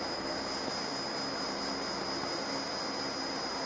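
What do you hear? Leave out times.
CO2 laser marking machine engraving wood.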